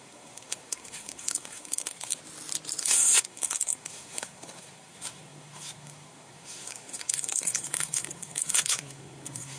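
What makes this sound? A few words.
plastic bag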